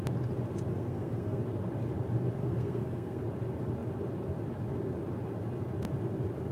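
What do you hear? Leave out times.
Steady road and engine noise of a car driving at road speed, heard from inside the cabin: an even, low hum of tyres on asphalt.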